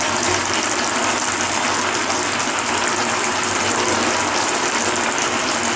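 Onion gojju simmering in plenty of oil in a kadai, a faint steady sizzle with fine crackling as it bubbles. The oil has separated out at the sides, the sign that the gojju is cooked through.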